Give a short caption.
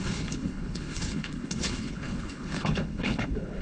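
Water dripping and trickling, with scattered clinks and knocks of objects being handled.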